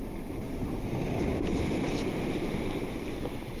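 Ocean surf washing in over the sand at the water's edge: a steady rush of breaking waves that swells a little toward the middle.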